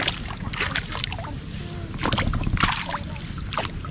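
Hands and feet splashing in the water and mud of a flooded rice paddy as seedlings are pushed into the mud: a run of irregular short wet splashes.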